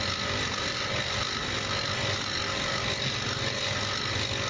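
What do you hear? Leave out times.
Rotary tool with a small burr running steadily at high speed, grinding the inside of the port of an aluminium motorcycle cylinder head during porting.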